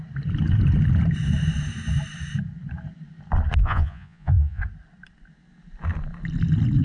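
A scuba diver breathing through a regulator underwater: exhaled bubbles rumble, then the inhaled air hisses through the demand valve, twice over. A few sharp clicks fall between the two breaths.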